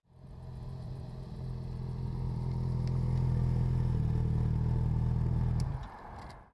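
Motorcycle engine idling steadily, close to a camera mounted on the bike; it stops about five and a half seconds in. Near the end comes a steady hiss of outdoor noise.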